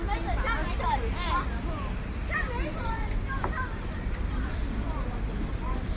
淡水區竿蓁里, New Taipei City - soundwalk
Walking along the track beside the MRT, Take a walk, Bicycle voice, MRT trains
Please turn up the volume a little. Binaural recordings, Sony PCM D100+ Soundman OKM II
New Taipei City, Taiwan, 5 April